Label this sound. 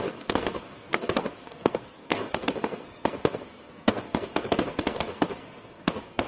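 fireworks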